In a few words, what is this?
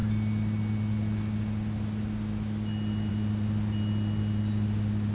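motor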